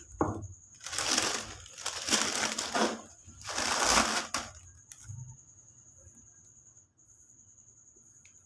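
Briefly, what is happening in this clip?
Clear plastic sheet crinkling and rustling in a series of bursts as dough is rolled flat under it with a rolling pin.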